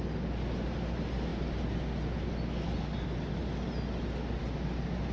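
Steady rush of water pouring over a river dam, an even, unbroken roar, with a few faint high chirps above it.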